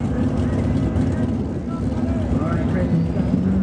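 Dodge Ram's Cummins turbo-diesel engine running hard under load as the pickup pulls a weight sled, with a whistle rising in pitch near the end as the turbo spools up.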